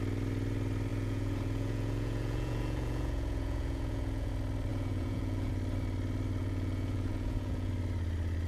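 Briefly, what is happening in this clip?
Big-trail adventure motorcycle engine running under load while the bike is ridden through loose sand. The revs rise and fall several times as the throttle is worked.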